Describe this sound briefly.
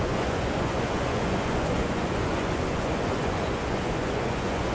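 Steady rush of water pouring over a canal weir.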